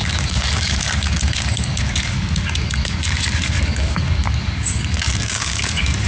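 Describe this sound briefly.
Dry leaf litter and twigs crackling and snapping as they are stepped on and handled, in many irregular sharp clicks, with a low rumble underneath.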